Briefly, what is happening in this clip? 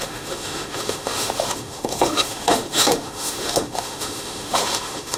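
Fabric shoulder straps of a trimmer harness rustling and rubbing as they are handled, with scattered clicks and taps from plastic buckles and the plastic back plate.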